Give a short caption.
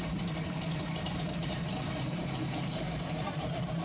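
Car engines running at low speed, a steady low rumble as vehicles roll slowly through a lot.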